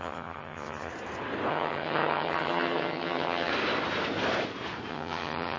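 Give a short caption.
Bell Boeing V-22 Osprey tiltrotor flying past, its twin turboshaft engines and large proprotors growing steadily louder to a peak.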